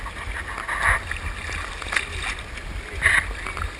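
Choppy seawater slapping and lapping against a kayak hull, with a few brief splashes, over a steady low rumble of wind on the microphone.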